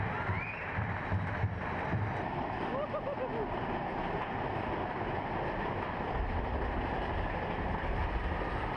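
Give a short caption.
Big Thunder Mountain Railroad mine-train roller coaster running along its track, a steady rumble and clatter, with riders' voices and shouts over it.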